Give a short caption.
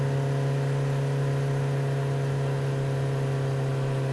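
Motorcycle engine running at a steady cruising speed, a continuous even hum.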